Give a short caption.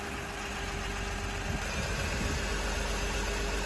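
International 1566 tractor's turbocharged six-cylinder diesel engine running steadily.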